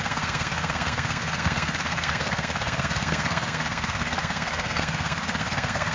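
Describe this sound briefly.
MH-60S Seahawk helicopter's rotor and twin turboshaft engines running steadily as it approaches, hovers and sets down on a ship's flight deck.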